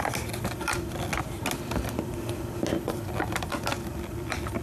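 Irregular light clicks and taps from handling small metal parts and tools on a workbench, over a faint steady hum.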